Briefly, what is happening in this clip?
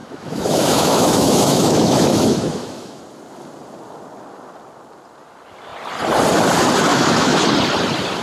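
Sea waves breaking on a pebble beach and against a concrete pier footing.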